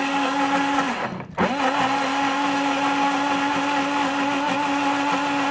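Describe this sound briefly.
Blendy Go 3 portable blender running steadily, blending fruit with milk, a loud even motor whine.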